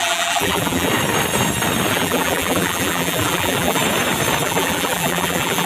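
Sawmill saw running and cutting red meranti timber: a loud, steady, dense machine noise. The deeper part of the sound comes in about half a second in.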